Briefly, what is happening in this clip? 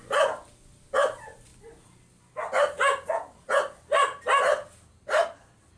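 A dog barking in repeated bursts of several short barks, with brief pauses between bursts.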